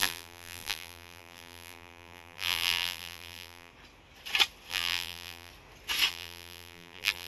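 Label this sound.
spade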